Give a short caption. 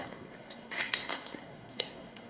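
Scattered small crisp clicks and crackles of a cooked prawn's shell being cracked and picked apart with the fingers, with some biting and chewing.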